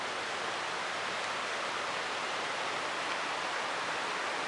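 Steady, even rushing hiss with no separate sounds in it.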